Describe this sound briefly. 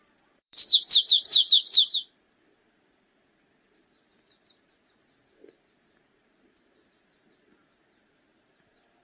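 Canário-rasteiro (stripe-tailed yellow finch) singing.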